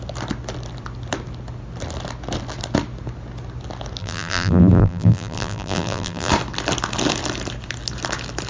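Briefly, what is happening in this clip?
Clear plastic wrapping being crinkled and torn off a spiral notebook.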